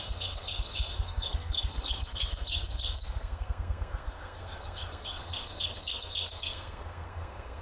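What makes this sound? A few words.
bird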